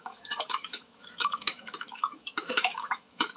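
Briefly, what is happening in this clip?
Metal spoon stirring sauce in a glass measuring cup: faint, quick clinks and liquid sloshing.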